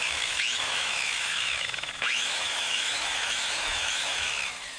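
Ryobi angle grinder with a wire brush wheel scrubbing a fresh weld on a steel sprocket and axle. It runs loud with a high whine that dips each time it is pressed into the metal, breaks off and bites again about two seconds in, and near the end is eased off and starts to wind down.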